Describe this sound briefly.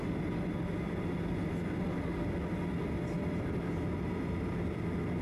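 Cabin noise of a Boeing 737-800 taxiing, heard from a seat beside the wing: its CFM56-7B turbofan engines run at taxi thrust under a steady rumble with several held tones.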